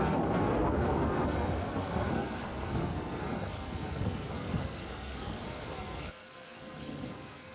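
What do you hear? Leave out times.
Two long rolls of thunder over steady rain.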